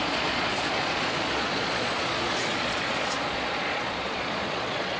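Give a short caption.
Road traffic: a steady rush of cars driving past.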